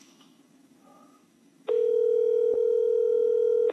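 Telephone ringback tone of an outgoing call that has not yet been answered, played through a mobile phone's speaker held up to the microphone: one steady ring of about two seconds starting about halfway in.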